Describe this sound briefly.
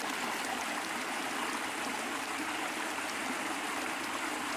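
Water running steadily in a shallow canal, fed by water pouring out of concrete culvert pipes.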